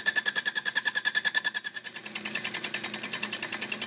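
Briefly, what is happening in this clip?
Home-made fly cutter spinning in the chuck of an Atlas metal lathe, taking an interrupted facing cut across a quarter-inch steel strap-iron bracket: a rapid, even clatter with a steady high ring.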